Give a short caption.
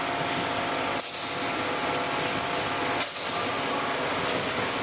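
HMK1600 edge-spout doy pack machine running steadily.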